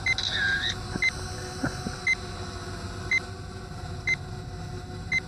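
Short high beep repeating about once a second: the selfie drone's headless-mode warning beep. About half a second in, a louder camera-shutter sound as a photo is taken through the phone app.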